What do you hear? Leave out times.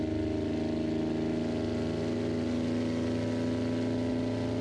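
Piston engines and propellers of a twin-engine Aero Commander at takeoff power, a loud steady drone as the plane takes off.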